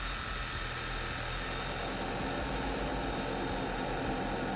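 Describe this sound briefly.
Audi EA888 Gen2 2.0 TFSI turbocharged four-cylinder idling steadily, just after starting, on freshly fitted NGK Ruthenium HX spark plugs and R8 coil packs; it runs smooth, with no stutter at idle.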